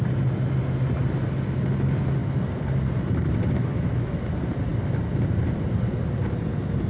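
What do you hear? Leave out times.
Motorbike street traffic heard from a moving motorbike.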